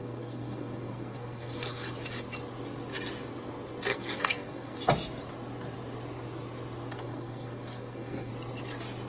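A payphone circuit board being handled and turned over: scattered clicks, clinks and scrapes, with one louder knock about four and a half seconds in, over a steady low hum.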